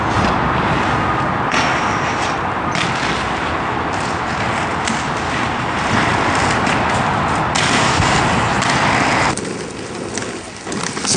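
Inline skate wheels rolling over pavement as a steady rough noise, broken by several sharp clacks and knocks of skates landing and striking rails and ledges. The rolling noise drops away about nine and a half seconds in, and a few more knocks follow near the end.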